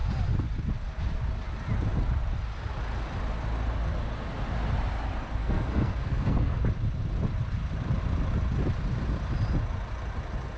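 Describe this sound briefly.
Street traffic: motor vehicles running and passing, with the low engine rumble of a bus or truck.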